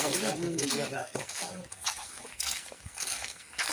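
Men's voices talking for about the first second, then quieter walking sounds: scattered crunches of footsteps on dry fallen leaves along a dirt path.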